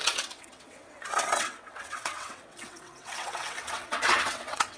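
Water splashing and sloshing in a vessel in three or four short bursts, with a few small clinks, as pieces of gar fish are handled in it.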